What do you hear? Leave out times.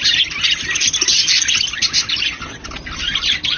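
A flock of budgerigars chattering: many birds chirping and warbling at once in a dense, unbroken stream.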